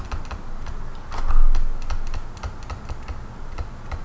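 Stylus tapping and scratching on a drawing tablet while handwriting, a quiet, irregular run of small clicks.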